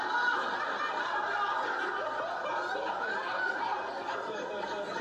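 Live audience laughing, many voices together at a steady level.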